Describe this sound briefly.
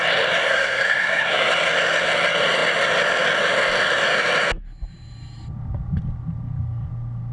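Underwater pressure-washer jet blasting from the lance nozzle.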